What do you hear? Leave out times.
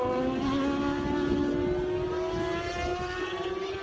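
Racing motorcycles accelerating hard out of a corner, their engine note climbing steadily in pitch as they pull away, with more than one bike heard.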